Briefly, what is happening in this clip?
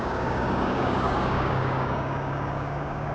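Radio-controlled toy excavator's motors whirring as the arm lifts the bucket.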